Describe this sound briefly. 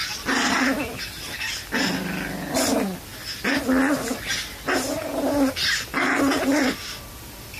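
Teacup poodles growling while they wrestle.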